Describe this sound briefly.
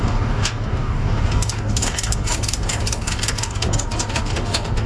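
Tow truck engine idling steadily.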